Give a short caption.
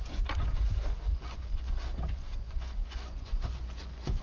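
Small hand brush sweeping rabbit droppings across wooden hutch floorboards: a run of short, scratchy strokes with a few sharper knocks.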